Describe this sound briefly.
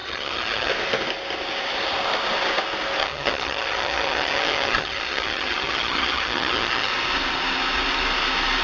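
iRobot Roomba 675 robot vacuum running: a steady whirring of its suction motor and brushes with a faint constant hum, broken now and then by short knocks and brief dips.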